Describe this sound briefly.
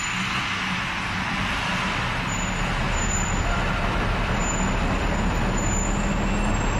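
Steady road-traffic noise, the roar of passing cars and trucks inside a tiled road tunnel.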